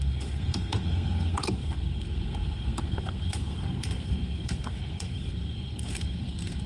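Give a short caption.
Sharp plastic clicks of switches and buttons on a kids' 12 V electric ride-on car's dashboard, about ten of them at irregular intervals, over a steady low hum.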